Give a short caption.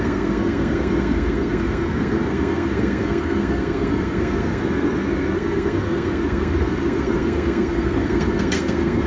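Steady hum and rushing noise of a gas stovetop kitchen while a whole chicken simmers in soy sauce braise.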